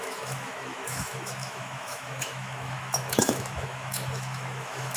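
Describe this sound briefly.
Scattered crisp clicks and crunches of kamias (bilimbi) fruit being picked from a plastic tub, bitten and chewed.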